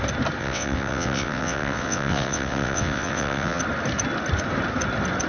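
Chain-driven pedal coaster car rolling along its steel track: a steady rattling rumble of wheels and chain, with a quick, even run of light metallic clicks.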